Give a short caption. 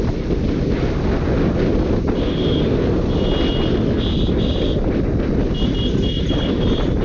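Wind rushing over the microphone of a moving motorcycle, with the ride's low rumble underneath.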